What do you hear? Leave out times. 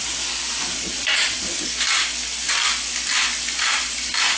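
Beef tongue pieces sizzling steadily in butter in a frying pan.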